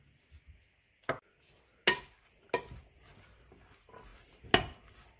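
A spoon stirring a thick yogurt chaat in a glass bowl, knocking against the glass about five times in sharp clinks at uneven intervals, with soft mixing between them.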